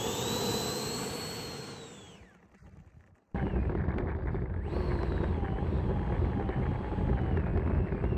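E-flite Viper 70 mm electric ducted fan whining as it spools up, holds and winds back down. About a third of the way in, the sound switches suddenly to the jet's own mounted camera: the fan's wavering whine at taxi throttle over a heavy, steady low rumble.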